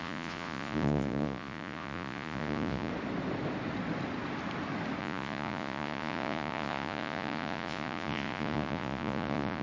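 Street ambience: a steady rumble of traffic noise with some wind on the microphone, and a brief louder rumble about a second in.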